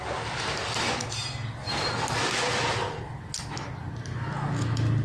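Hand scissors pruning a bonsai: rustling as the foliage and shoots are handled, and a sharp snip of the blades about three and a half seconds in, with a couple of lighter clicks earlier.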